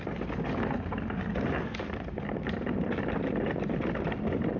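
Wheeled plastic utility cart being pulled over concrete, its wheels and metal handle rattling steadily.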